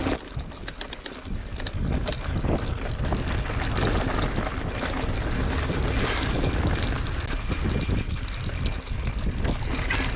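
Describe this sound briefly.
Mountain bike rattling and knocking over a rough, narrow singletrack, with brush scraping past the bike and a steady rumble of wind on the microphone.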